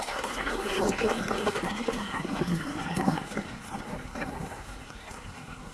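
Water being poured into a plastic windshield-washer reservoir, a steady splashing fill that eases off over the last few seconds.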